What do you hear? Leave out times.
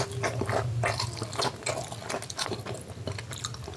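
Close-miked eating by hand: wet chewing and lip-smacking on mouthfuls of rice and curry, with many sharp, irregular crunchy clicks.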